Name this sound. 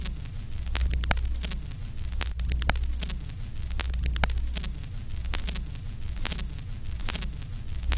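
electrical hum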